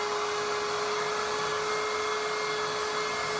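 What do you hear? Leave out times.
Compact handheld router running at full speed as it cuts wood: a steady, loud motor whine with a constant tone and a hiss over it.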